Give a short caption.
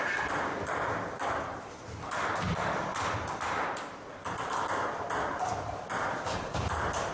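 Table tennis rallies: a plastic ball clicking off bats and table tops in quick, uneven succession, with play at more than one table at once.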